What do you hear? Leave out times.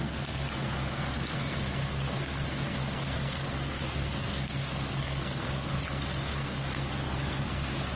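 House fire burning.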